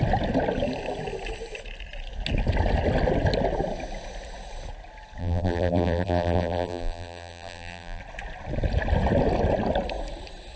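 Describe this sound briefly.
Underwater sound of a scuba diver breathing.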